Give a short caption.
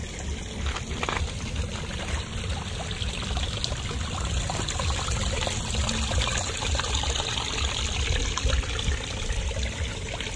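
Water trickling and splashing steadily.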